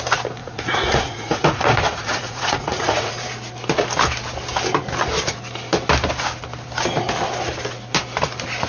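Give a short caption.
Fin blade being pushed by hand into the rubber foot pocket of an Omer Stingray long fin: irregular rubbing, scraping and crinkling of rubber against the blade, with scattered small clicks.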